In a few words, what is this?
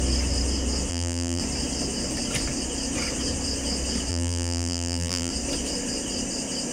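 cricket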